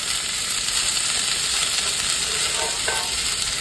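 Soaked chickpeas with fried onions and chillies sizzling in hot oil in a pan, a steady frying hiss.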